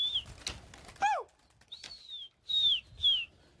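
A flock of pigeons taking flight with wings flapping, under a series of short, high whistles, most of them falling in pitch. One lower call rises and falls about a second in, and a quick pair of falling whistles comes near the end.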